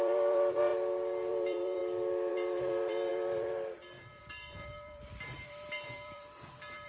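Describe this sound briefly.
Steam whistle of the 2-8-2 locomotive 4501 sounding a chord of several notes.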